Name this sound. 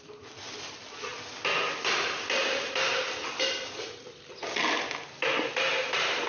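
dog eating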